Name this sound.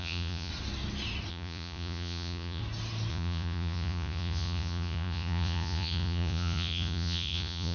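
rumble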